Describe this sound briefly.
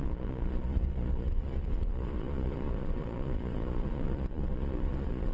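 Steady road and engine noise inside a Honda CR-Z's cabin while cruising, mostly low in pitch and unchanging.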